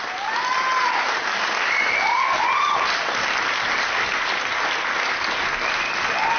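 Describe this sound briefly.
Audience applauding steadily at a curtain call.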